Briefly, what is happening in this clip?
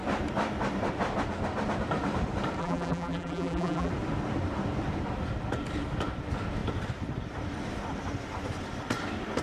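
Steam-hauled train gathering speed behind Fairburn 2-6-4 tank 42073, heard from an open carriage window: a steady running clatter with regular sharp beats that come faster and grow louder.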